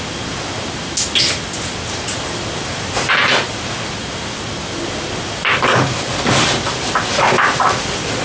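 Small toiletry bottles and jars clicking and knocking as they are handled and set down on a bathroom sink ledge: a few light, separate clinks, the loudest about three seconds in, and a cluster of them in the last few seconds.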